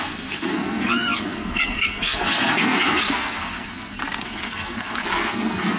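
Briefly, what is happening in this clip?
Waves washing in slow swells.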